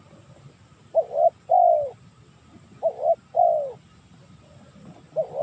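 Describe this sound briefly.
Spotted dove (tekukur) cooing over and over.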